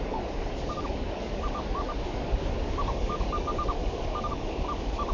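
Minelab Manticore metal detector giving short, clipped high beeps in small groups as it passes over a buried metal target, over a steady rush of surf and wind.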